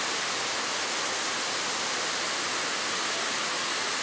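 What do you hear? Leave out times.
Heavy downpour: a loud, steady rush of rain.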